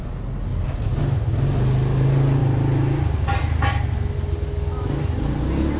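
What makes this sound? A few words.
vehicle engine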